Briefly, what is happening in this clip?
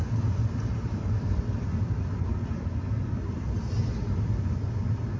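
Car driving along a paved road, heard from inside the cabin: a steady low rumble.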